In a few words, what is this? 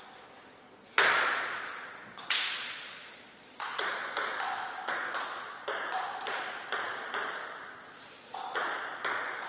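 table tennis ball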